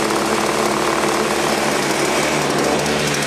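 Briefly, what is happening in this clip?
Toro S-620 snowblower's two-stroke engine running fast and steady just after a cold start.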